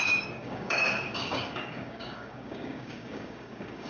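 Glass bottles in a liquor cabinet clinking together: two sharp, ringing clinks about a second apart, then a few lighter ones.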